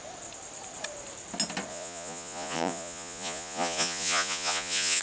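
Glass vials and small items clinking and rattling as they are handled in a plastic medical kit: scattered clicks, the loudest about two and a half seconds in, coming more quickly near the end. A steady high insect buzz runs underneath.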